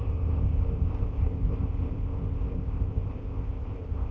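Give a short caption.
Bicycle tyres humming on asphalt while riding, a steady drone with a faint whine in it, under a low wind rumble on the microphone.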